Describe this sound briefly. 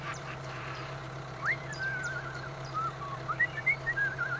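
Tractor engine running with a steady low hum.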